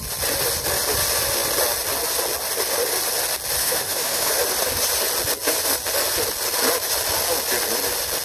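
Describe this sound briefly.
FM radio static from a TEF6686 receiver tuned to a weak, distant station: a steady hiss with faint, barely readable audio underneath.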